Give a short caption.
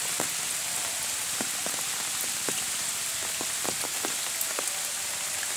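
Steady rain falling on puddled water, grass and leaves: a constant hiss with many close, sharp drop impacts scattered through it.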